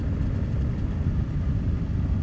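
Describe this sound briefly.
Honda Transalp 700's V-twin engine heard from on board while riding, under a steady rumble of wind.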